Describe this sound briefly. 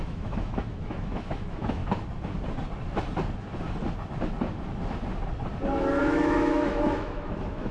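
Narrow-gauge passenger coach rolling behind a steam locomotive: a steady rumble with wheels clicking over the rail joints.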